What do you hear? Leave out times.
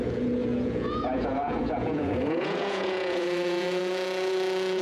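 Race car engines at a drag strip start line, running steadily with a deep rumble.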